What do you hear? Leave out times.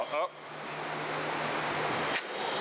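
Horizontal band saw running without cutting: a steady, loud motor hum and blade hiss, dipping briefly a few times.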